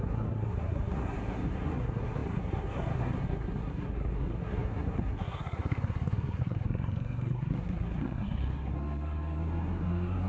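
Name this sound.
motorcycle engine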